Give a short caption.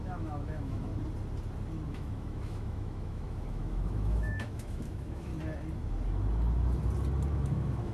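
Cabin noise of a 2004 Neoplan AN459 articulated transit bus.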